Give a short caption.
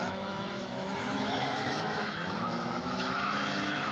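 Cars drifting: their engines revving hard, the pitch climbing and dropping over and over, with tyres squealing at several points.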